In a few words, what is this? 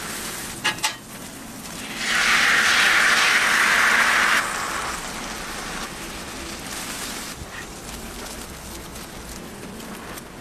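griddle sizzle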